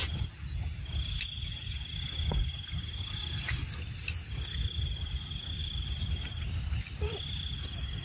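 An insect trilling on one steady high pitch, in phrases of about two seconds with short breaks between them, over a steady low rumble and a few faint clicks.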